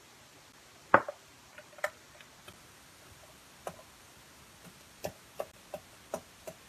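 Light clicks and taps of craft supplies handled on a work mat: one sharp click about a second in, a few faint ones, then a run of small ticks about three a second in the second half.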